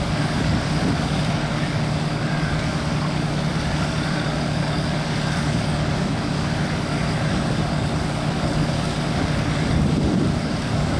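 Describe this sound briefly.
An engine running steadily, a deep even hum that holds one pitch without revving.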